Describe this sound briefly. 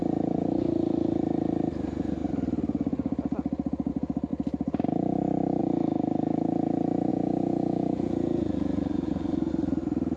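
Honda XR250 Tornado's single-cylinder four-stroke engine running under way on trail: held at steady throttle.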